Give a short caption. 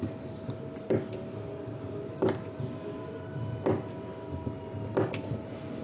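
Spot welder firing onto NiCd battery cells.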